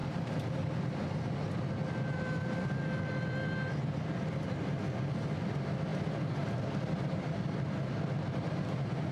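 Steady low roar of an airliner's cabin, engine and air noise, with a faint thin whine for a couple of seconds near the start.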